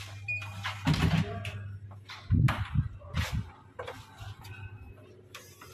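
Hotel room door being unlocked with a keycard and opened: a brief beep from the card lock, then clicks of the latch and handle and knocks and bumps of the door, the loudest a dull thud a little over two seconds in, over a low steady hum.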